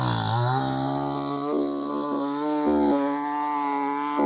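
Two-stroke gasoline chainsaw revving up at the start, then running at full throttle as the chain cuts through a tree trunk, its engine note holding steady apart from a few brief dips.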